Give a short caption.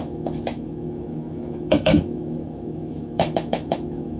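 Measuring spoon scooping cornstarch from a plastic canister and tapping it into a plastic mixing bowl.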